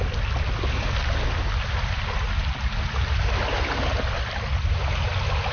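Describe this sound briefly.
River water washing and lapping against the shore.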